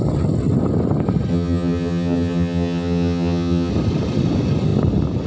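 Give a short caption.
Steady engine and road noise from a moving vehicle, an even rumble with a faint hiss above it.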